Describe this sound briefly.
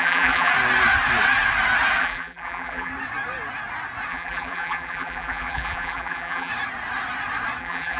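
A large flock of Canada geese honking overhead: a dense, continuous chorus of many overlapping calls.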